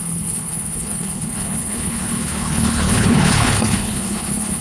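A motor vehicle's engine hums low and swells as it passes close about three and a half seconds in, then fades. A steady high-pitched buzz of insects runs underneath.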